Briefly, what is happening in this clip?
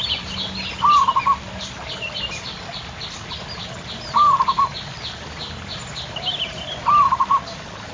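Wild doves cooing (zebra doves and spotted doves) among other birds' chirps and fast trills.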